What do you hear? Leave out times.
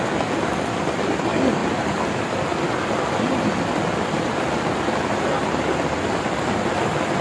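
Heavy rain falling steadily on and around a corrugated metal roof, a constant, even hiss with no break.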